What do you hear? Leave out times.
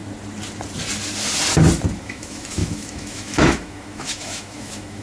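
Packaging being handled: foam sheet and plastic wrap rustling.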